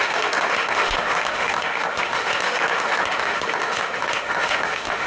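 Audience applauding: many hands clapping in a dense, irregular patter.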